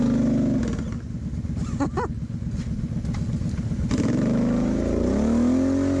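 Kawasaki KFX 700 quad's V-twin engine, heard up close from on board, revving in bursts over rough ground. Revs drop about half a second in, stay lower through the middle, then swing up and fall back near the end.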